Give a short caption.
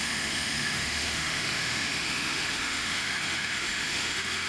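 Quad bike engine running under throttle.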